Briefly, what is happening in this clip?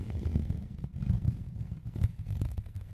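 A thin, translucent white sheet of material is stretched and worked between two hands close to a microphone, giving a deep, muffled rubbing and rustling.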